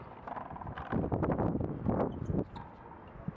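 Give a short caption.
Racquet frontón rally: the rubber ball struck by stringed rackets and smacking off the concrete front wall.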